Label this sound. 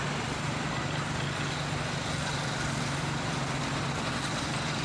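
traffic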